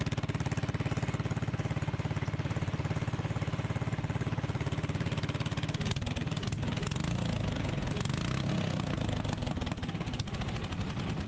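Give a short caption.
Predator 420cc single-cylinder engine on a mud motor being started.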